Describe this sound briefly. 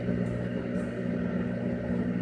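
Washing machine running a wash cycle, its drum tumbling.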